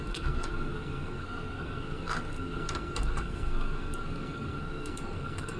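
Scattered computer mouse clicks, a few sharp single clicks several seconds apart, over a faint steady hum.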